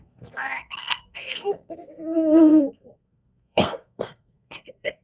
Speech > Solo speech
dude, idk im trying to make some baby vomiting or some disgusting sounds also there were no babies included in this recording